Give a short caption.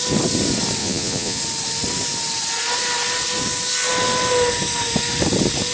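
Angle grinder with a wire cup brush scouring rust off an old steel knife blade.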